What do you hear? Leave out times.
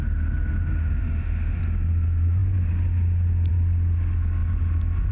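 Vehicle driving along a highway: heavy low rumble of wind and road noise on a camera mounted close to the road surface, with a faint engine or tyre whine that slowly rises and falls in pitch.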